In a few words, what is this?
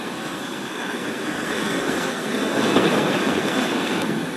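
waves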